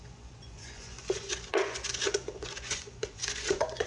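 Freshly ground coffee and cinnamon being poured and knocked out of a blender jar into a glass bowl: irregular knocks and scraping, with sharp hits about two seconds in and near the end.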